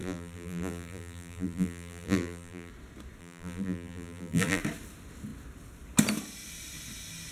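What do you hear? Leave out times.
Scattered knocks and clicks of handling at a piston paste-filling machine.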